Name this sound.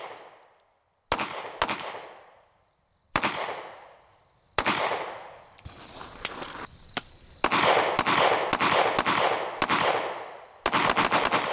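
pistol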